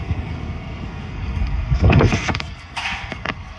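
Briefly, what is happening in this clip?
Wind rumbling on a handheld phone's microphone.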